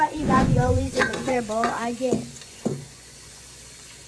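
Kitchen tap water running into mixing bowls in the sink while dishes are washed, a steady hiss. Children's voices sound over it for the first two seconds or so.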